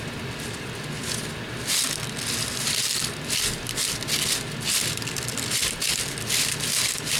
Sound effects > Natural elements and explosions
Crush of leaves beneath feet
Leaves beneath feet
underbrush, crush, walk, crunch, leaves